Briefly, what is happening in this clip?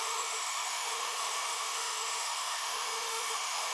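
CNC router motor running at a steady speed with a constant whine while a V-bit engraves letters into a sign board.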